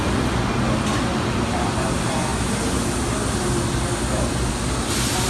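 New Jersey Transit Arrow III electric multiple-unit train rolling slowly alongside the platform as it comes to a stop, with a steady rumble of wheels and running gear. A burst of air hiss sounds near the end.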